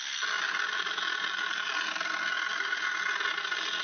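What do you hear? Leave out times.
Toy car's small electric motor and plastic gear train running steadily with an even whine, its wheels spinning.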